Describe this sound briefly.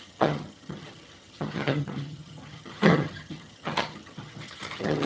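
Handling noise: a series of irregular knocks and clatters as small objects are picked up and moved.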